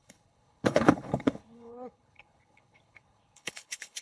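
Cardboard box being handled: a loud scraping rustle about a second in, a brief pitched hum, then a fast run of scratching strokes on the cardboard near the end.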